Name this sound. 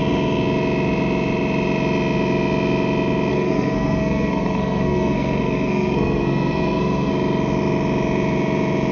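boat engine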